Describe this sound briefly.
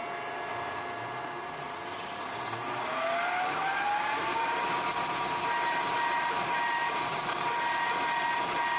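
Metal lathe starting up and running while a twist drill bores into a spinning metal workpiece.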